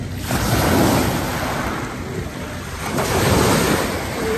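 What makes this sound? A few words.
wind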